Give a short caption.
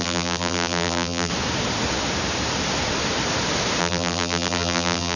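Rough sea breaking on a rocky shore: a loud, steady rush of surf and water noise in which no single wave stands out.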